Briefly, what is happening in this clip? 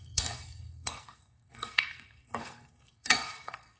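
A metal spoon clinking and scraping against a stainless steel bowl while stirring chunks of raw chicken in a marinade.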